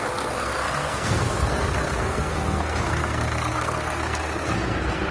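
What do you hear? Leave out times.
Land Rover Discovery's engine running steadily as the 4x4 crawls up a muddy slope and passes close by.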